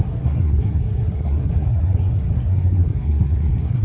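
A steady low rumble of background noise, with no other distinct sound.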